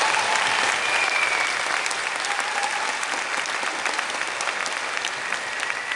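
Audience applauding, loudest at the start and slowly dying down.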